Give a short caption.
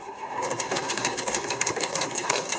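Electric sewing machine stitching narrow single-fold bias tape through a tape binding foot.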